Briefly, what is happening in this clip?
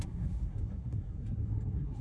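Road and engine noise heard inside a moving car's cabin: a steady low rumble, with a few scattered clicks and knocks.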